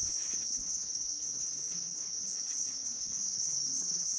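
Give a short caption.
A steady, loud, high-pitched drone of insects singing in the trees.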